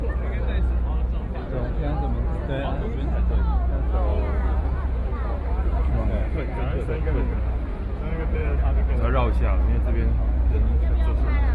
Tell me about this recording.
Walking through the site in protest, People cheering, Nearby streets are packed with all the people participating in the protest, The number of people participating in protests over Half a million, Binaural recordings, Sony PCM D100 + Soundman OKM II